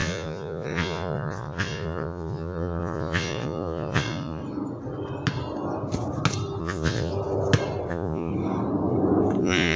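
A basketball dribbled on a concrete court, about a dozen bounces at an uneven pace, each a sharp smack with a short ring from the inflated ball, over a steady background hum.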